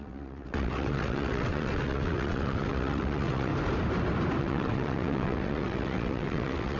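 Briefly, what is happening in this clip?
Building implosion by explosive demolition: the blast of the charges and the rumble of a concrete-and-steel high-rise collapsing, in several edited takes.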